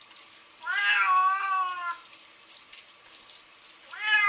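Domestic cat meowing twice while being rinsed under a kitchen tap: two long, drawn-out meows, one about half a second in and another starting near the end, with the tap running into the sink in between.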